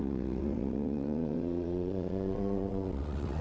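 Motorcycle engine accelerating hard through a gear, its pitch rising steadily for about three and a half seconds before breaking off near the end.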